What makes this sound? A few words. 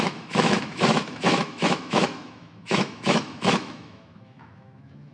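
ratchet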